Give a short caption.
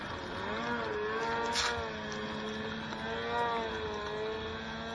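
Snowmobile engine revving up and down as the sled ploughs through deep powder, its pitch rising and falling with the throttle.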